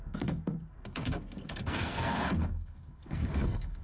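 Gear being loaded into a pickup truck bed: a series of thuds and knocks, with a scraping slide lasting about a second around two seconds in.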